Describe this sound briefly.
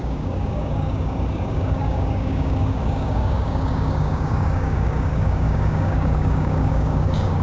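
Vehicle engines running.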